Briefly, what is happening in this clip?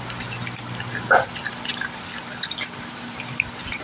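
Cat eating soft wet pâté from a ceramic bowl: faint, quick wet chewing and lip-smacking clicks.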